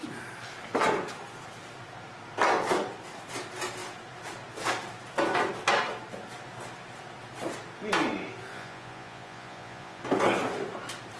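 Metal clanks and knocks as a Wheel Horse lawn tractor's painted sheet-metal rear fender is handled and fitted into place: a string of about eight separate, irregularly spaced knocks.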